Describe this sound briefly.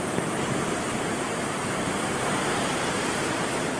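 Ocean surf breaking and washing up a sandy beach: a steady rush of water.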